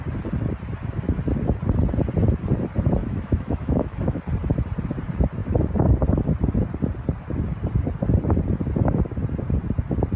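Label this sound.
wind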